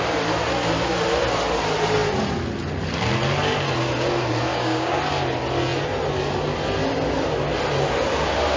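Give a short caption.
Dirt super late model race cars' V8 engines running hard on time-trial laps.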